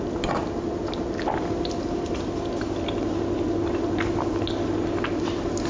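A fork clinks twice on a china plate, then a mouthful of slow-roast lamb is chewed quietly, with faint small mouth sounds, over a low steady hum.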